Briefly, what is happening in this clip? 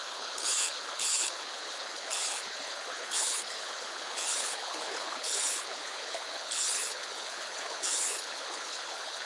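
A shallow river running over stones with a steady rush.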